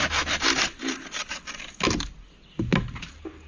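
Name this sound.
hand saw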